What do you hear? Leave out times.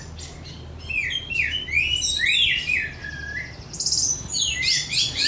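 Caged orange-headed thrush (punglor) singing.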